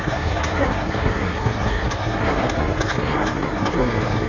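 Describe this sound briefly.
Jet noise from the Red Arrows' formation of BAE Hawk jets flying overhead.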